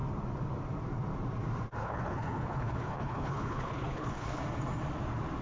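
Steady road and engine noise heard inside the cabin of a car travelling at speed on a dual carriageway. The sound cuts out for a split second about two seconds in.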